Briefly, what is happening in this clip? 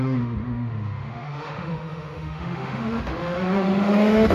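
Rally car engines revving hard, the pitch climbing steeply as they accelerate and dropping sharply between pulls, with some tyre squeal as a car drifts. The sound breaks off abruptly a few times where clips are cut together.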